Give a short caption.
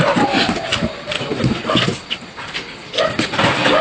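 Fingers working rice on a steel plate, with scattered clicks and soft squelches.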